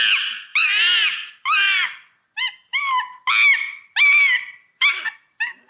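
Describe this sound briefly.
Young macaque screaming in distress while caught up with a snake.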